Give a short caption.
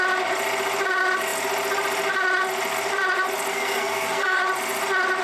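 1D601 benchtop lathe running and turning an aluminium bar: a steady motor hum and whine.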